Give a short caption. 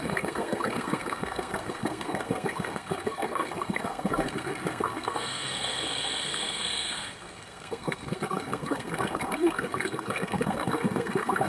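Scuba diver breathing through a regulator.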